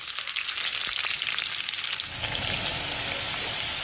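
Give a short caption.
Sliced red onions sizzling and crackling in hot oil in a steel kadai while a steel ladle stirs them.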